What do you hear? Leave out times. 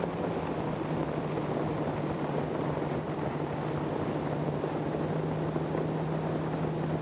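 Evinrude E-TEC 250 V6 two-stroke outboard running steadily at speed, pushing a planing RIB, with a constant low drone. Over it lies an even rush of wind on the microphone and spray off the hull.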